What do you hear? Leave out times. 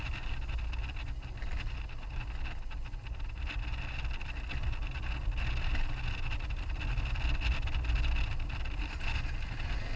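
A 2001 BMW F650GS Dakar motorcycle riding along, its single-cylinder engine running steadily under a heavy rumble of wind on the camera microphone.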